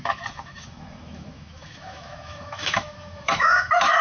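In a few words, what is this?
rooster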